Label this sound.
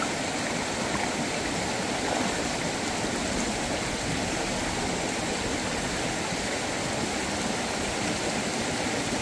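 stream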